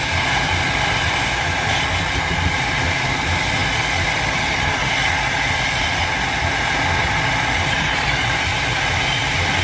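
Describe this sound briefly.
Handheld gas torch burning steadily, a constant rushing hiss with a low rumble underneath, as its flame heats a copper sweat fitting on the water heater piping.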